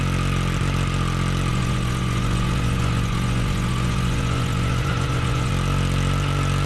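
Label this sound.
motorcycle engine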